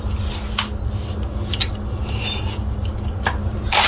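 Handling noises from a polymer bullpup pump shotgun and its hard case: three sharp clicks about a second apart, then a short, louder scrape near the end.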